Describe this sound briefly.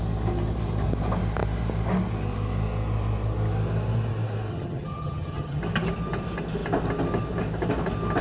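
Volvo EC210 crawler excavator's diesel engine running under hydraulic load while the bucket digs into rock and earth, with loud clattering and scraping of stones several times.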